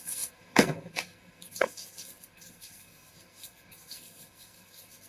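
A few sharp knocks and clicks of a plastic baby feeding bottle being handled. The loudest comes about a second in, with two lighter ones over the next second, then only faint handling.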